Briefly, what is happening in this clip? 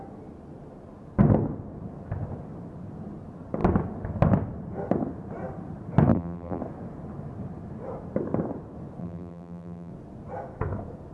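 Fireworks display.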